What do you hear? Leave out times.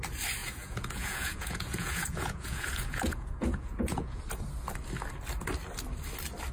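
Slime being kneaded, poked and pulled apart by hand: a stream of small irregular crackling clicks and pops.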